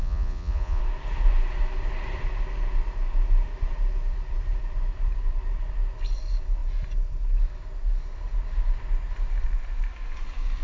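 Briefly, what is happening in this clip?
Steady low rumble of wind buffeting an action camera's microphone on a moving bicycle, mixed with tyre noise rolling over a paved road.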